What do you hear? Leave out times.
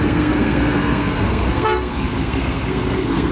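Heavy diesel dump truck running.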